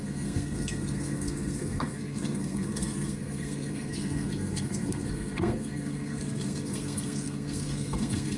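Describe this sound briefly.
Kitchen knife slicing a vegetable on a cutting board.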